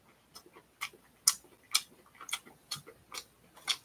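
A series of short, sharp clicks at uneven intervals, about ten in all, roughly two a second.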